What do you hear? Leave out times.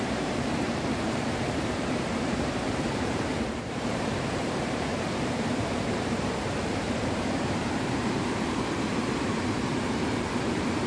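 Water spilling over a stone weir into a river pool: a steady rushing of falling water.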